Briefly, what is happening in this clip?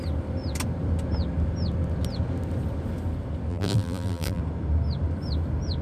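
Car cabin sound on the move.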